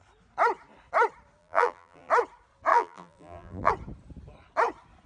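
Young Doberman giving sharp warning barks, seven in all, roughly two a second with a short pause partway, each bark dropping in pitch. A low rumble sounds briefly about three and a half seconds in.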